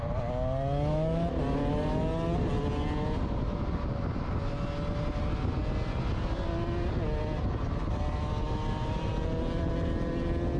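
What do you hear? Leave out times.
Motorcycle engine accelerating hard again and again, its pitch climbing through each gear and dropping back at each shift, over a steady rush of wind and road noise.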